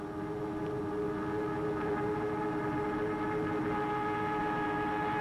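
A steady, held chord of several unchanging tones, horn- or siren-like, sounding through the whole stretch over a rough low rumble.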